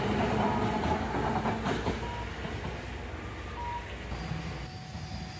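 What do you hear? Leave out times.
Randen (Keifuku Electric Railroad) tram cars running.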